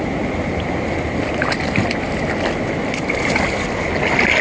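River water running steadily, with light splashing and a few sharp clicks that grow busier toward the end.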